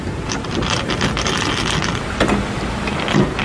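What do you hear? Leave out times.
Screws being driven by hand with a screwdriver into a deadbolt's interior mounting plate: faint rasping of the turning screw.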